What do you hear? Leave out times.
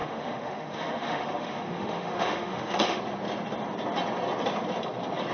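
Steady, continuous mechanical noise, a dense rushing hum, with a few sharp clicks or clatters.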